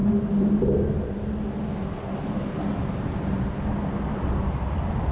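Low rumble with a steady engine hum that fades out about three and a half seconds in.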